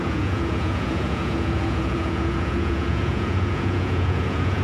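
Bus engine running steadily while driving, with heavy road and wind noise heard at the open window. A whine in the engine sound climbs slightly in pitch over the first few seconds, then fades into the drone.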